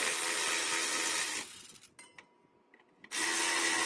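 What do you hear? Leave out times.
Power tool driving in the mounting bolts of a new rear strut in bursts.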